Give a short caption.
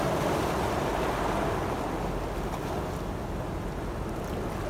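Sea waves breaking and washing over a rocky, pebbly shore in a continuous surf noise over a steady low rumble.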